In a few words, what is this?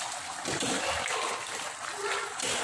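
spatula stirring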